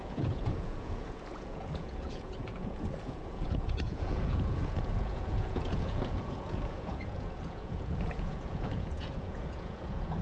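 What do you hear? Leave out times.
Motorboat underway: the engine runs steadily under wind buffeting the microphone.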